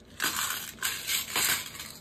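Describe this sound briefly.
Small metal mini brads rattling and clinking inside a clear plastic box as it is handled, with a few sharp clicks among the jingling.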